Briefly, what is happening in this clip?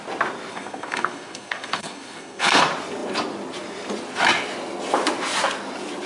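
Plastic radiator fan shroud being lowered and worked into place against the radiator, with scattered plastic knocks, scrapes and clicks and a few sharper knocks.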